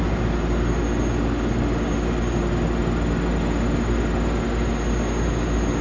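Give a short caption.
Heavy rotator tow truck's diesel engine running steadily while its boom holds and positions a tall bell-tower pillar.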